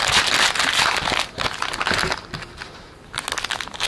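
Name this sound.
foil wrapper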